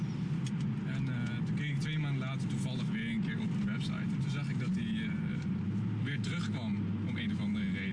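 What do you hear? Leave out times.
Steady in-cabin road and engine drone of a Volvo C30 T5 with its five-cylinder petrol engine, cruising at road speed.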